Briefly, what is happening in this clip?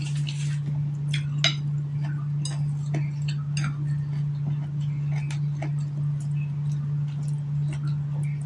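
Close-up eating sounds: chewing instant noodles and the scattered clicks and taps of plastic chopsticks against a plate, over a steady low hum.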